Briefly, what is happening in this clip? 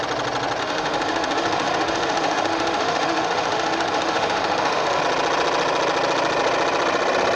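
Victoria Nuzstitch ZZ-570 household sewing machine stitching at a shortened stitch length, its needle and motor running with a fast, even chatter.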